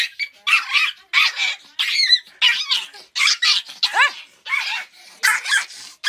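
Dog barking and yipping over and over, about three high-pitched yaps a second, with one longer falling yelp midway.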